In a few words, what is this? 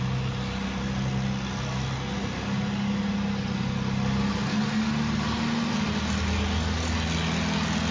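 tractor engine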